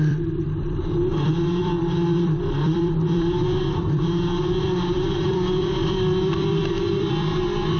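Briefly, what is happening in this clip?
Front-wheel-drive Hornet-class dirt track race car's engine running hard under throttle, heard loud from inside the cockpit. Its pitch rises and falls as the throttle changes through the corners.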